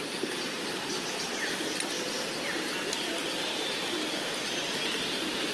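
Outdoor ambience: a steady background hiss with a few faint, short falling chirps and a single sharp click about one and a half seconds in.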